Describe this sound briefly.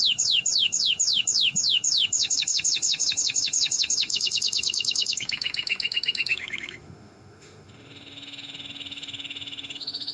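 Domestic canary singing: a string of phrases made of rapid repeated notes and rolls, broken by two short pauses.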